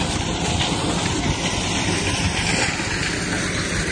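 Tractor engine running steadily while the implement it drives chops through the corn: a low engine hum under an even rushing hiss.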